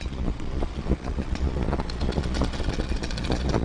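Heavy wind buffeting on the microphone of a camera riding on a moving scooter, gusting unevenly, with the scooter's engine running underneath.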